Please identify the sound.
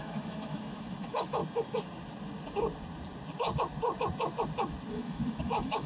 Barking Squirrel in the City
A very chatty squirrel in my backyard (apartment building backyard, surrounded by other buildings, cement ground, nearby street) in Los Angeles is trying to warn me and my cat to stay away from him.
He chirps, barks, shakes his tail at us and about half way through the recording does some angry threatening barks (after I dropped something... I cut that out).